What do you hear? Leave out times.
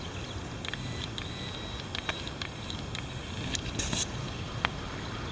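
Outdoor ambience.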